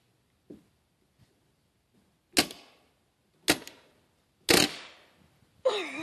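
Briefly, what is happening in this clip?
CO2 paintball gun firing single shots, which the shooter says is getting low on CO2.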